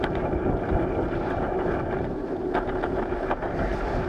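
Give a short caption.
Riding noise of a moving bicycle heard through a camera mounted on the bike: wind on the microphone and tyres on the concrete road, with a steady hum and scattered small clicks and rattles.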